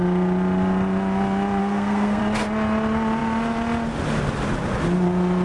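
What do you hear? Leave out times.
Infiniti G35 coupe's 3.5-litre V6 engine heard from inside the cabin while driving and shifting through the gears.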